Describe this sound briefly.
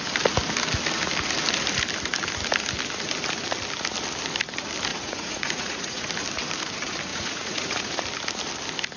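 Hailstones pelting down onto wooden boards: a dense, steady patter with many sharp individual ticks.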